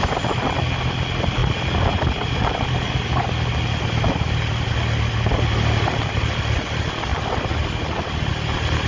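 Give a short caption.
Honda Tiger's single-cylinder engine running steadily while the motorcycle rides along, with a steady rush of wind and road noise on the microphone.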